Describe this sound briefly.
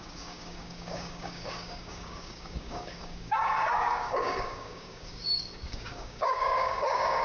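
Dogs barking during play, in runs of several quick barks with short pauses between.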